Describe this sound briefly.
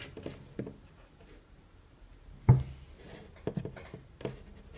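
Hands handling a plasma ball: irregular knocks and taps on its glass globe and base, coming in clusters.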